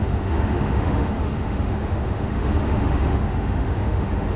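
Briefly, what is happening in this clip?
A four-wheel-drive vehicle's engine idling, a steady low rumble heard from inside the cabin.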